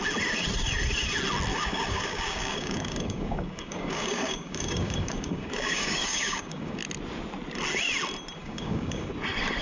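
Spinning reel cranked in several short spells of about a second each, its gears whirring as line is wound in.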